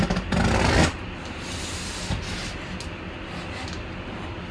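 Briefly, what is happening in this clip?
A box cutter slicing the packing tape along the seam of a large cardboard box.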